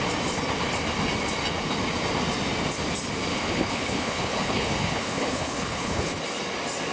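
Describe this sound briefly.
Class 66 diesel-hauled freight train of box wagons passing close by: a continuous rumble of steel wheels on rail, with rapid clicking as the wheels run over the rail joints.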